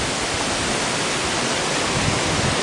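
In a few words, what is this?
static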